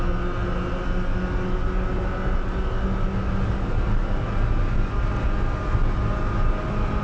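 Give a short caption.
Spec Miata's 1.8-litre four-cylinder engine, heard from inside the cockpit, pulling hard with its pitch climbing steadily.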